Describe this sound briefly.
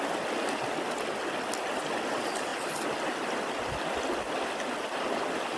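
Shallow river rushing steadily over stones, with a few faint crisp clicks of a knife peeling an onion.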